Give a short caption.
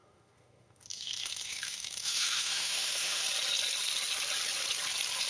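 Egg sizzling as it fries in olive oil in a hot cast iron skillet.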